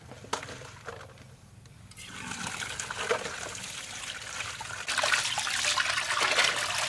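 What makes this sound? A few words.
running water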